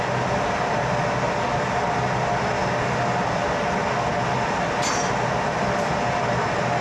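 Steady rushing noise of gas burners in a glassblowing hot shop, with a hand torch playing on the glass. A single sharp clink of glass or a metal tool comes about four and a half seconds in.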